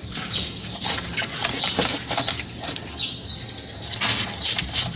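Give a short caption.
Clicks and knocks of a plastic fuel filter housing being handled and worked by hand.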